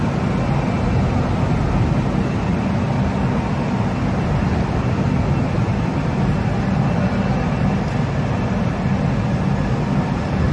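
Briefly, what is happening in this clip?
A steady, low mechanical rumble, like machinery running, that holds even throughout.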